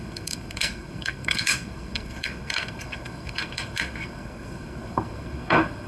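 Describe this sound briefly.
A string of small, sharp plastic clicks and taps as the AA battery is worked out of the battery compartment of a Logitech Pebble M350 mouse.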